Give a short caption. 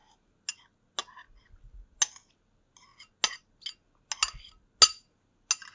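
Metal fork clinking and scraping against a glass bowl as chopped artichoke hearts are scraped out into the dip.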